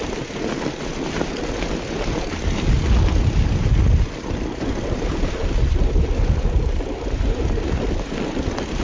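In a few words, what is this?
wind noise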